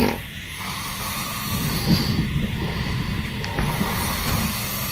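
A sleeping person snoring, with a fluttering snore breath just at the start followed by slower rasping breaths.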